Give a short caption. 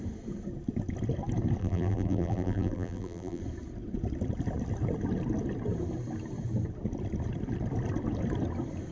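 Scuba diver's regulator breathing underwater: a short hiss of inhaled air.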